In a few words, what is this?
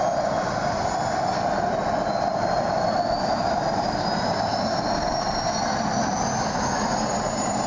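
turboprop engine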